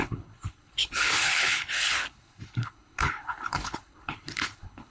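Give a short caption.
Cardboard shipping boxes being rummaged through and shifted: rustling and crinkling of flaps and packing, with a few sharp knocks as the boxes are moved.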